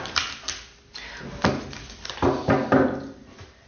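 Card decks handled on a tabletop: several soft knocks and taps as a cigano deck and a tarot deck are picked up, tapped and set down.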